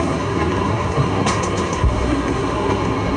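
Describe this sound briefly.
A wooden spoon stirring and scraping beef and grated carrots around a stainless steel pot.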